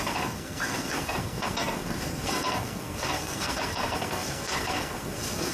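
Bread dough made with lard being kneaded by hand on a wooden table: each push and smear gives a short, faint, crackly rubbing sound, roughly once a second.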